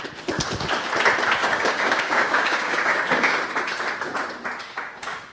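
Audience applauding, a dense patter of many hands clapping. It thins out over the last second or two and cuts off suddenly near the end.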